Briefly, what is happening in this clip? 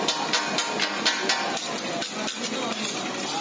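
Two steel blades chopping kothu parotta on a flat iron griddle.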